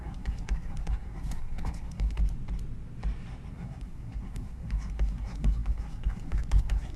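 Stylus scratching and tapping on a drawing tablet as words are handwritten, in many short strokes, with soft low thuds of the hand on the surface.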